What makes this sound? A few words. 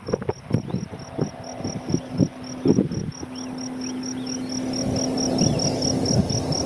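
cricket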